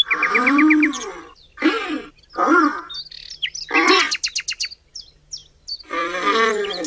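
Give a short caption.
Birds chirping and calling.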